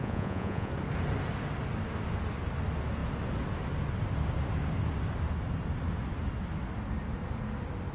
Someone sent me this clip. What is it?
Soundscapes > Urban
Splott - Distant Industrical Noise Traffic - Splott Beach Costal Path
splott, wales, fieldrecording